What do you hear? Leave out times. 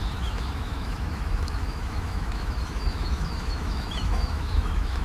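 Nature-sound backing track: small birds chirping in short, repeated high calls over a steady hiss and a low rumble.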